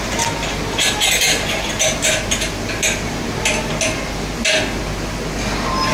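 Irregular light clicks and taps as hands work the canopy and mounting of a Royal AC/DC ceiling fan, fitting it to the ceiling. The sharpest click comes near the end, about four and a half seconds in.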